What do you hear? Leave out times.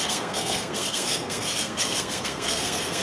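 Marker pen writing on chart paper: a steady run of short, faint scratching strokes.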